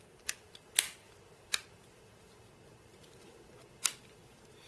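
Sharp plastic clicks as the back cover of an LG Vu phone is pressed and snapped onto the housing: three in the first two seconds, then one more about four seconds in.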